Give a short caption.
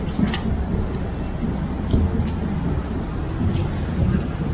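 Steady low outdoor rumble.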